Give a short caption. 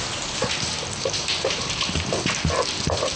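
Butter melting and sizzling in a hot stainless-steel pot while it is stirred with a wooden spoon, with scattered crackles and light ticks throughout.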